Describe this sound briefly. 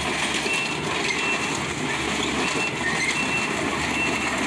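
Takeuchi TL10V2 compact track loader's diesel engine running as it works back and forth, its backup alarm beeping in several runs while it reverses. The steel bucket scrapes and crushes a sheet-metal filing cabinet.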